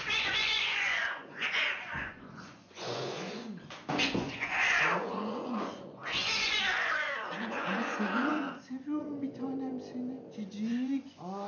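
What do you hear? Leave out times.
Agitated domestic cat yowling repeatedly while it is restrained for a veterinary exam.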